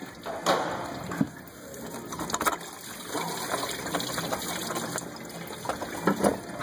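Irregular small clicks and scrapes of metal as the loosened water pump of a Toyota 2.4L engine is worked free by hand, with liquid trickling, likely coolant running out as the pump comes away.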